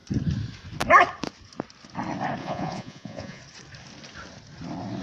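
Saluki puppies barking and yipping in play, several short separate barks, the loudest about a second in.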